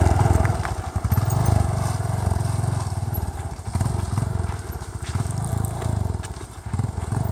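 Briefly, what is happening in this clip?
Dirt bike engine pulling away and riding off along a dirt trail. The revs rise and fall with the throttle, and the engine grows fainter as it goes.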